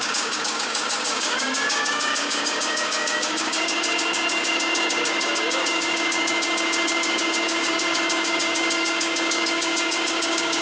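1956 Herbert No. 4 capstan lathe running under power, its spindle turning with a steady whine and a fast, even rattle. The whine rises in pitch between about one and three seconds in, then holds steady; the old machine's clutch is said to slip very badly.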